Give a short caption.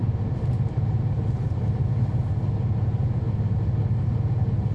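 Inside a 2011 NABI 40-SFW transit bus, its Cummins ISL9 diesel engine running with a steady low drone.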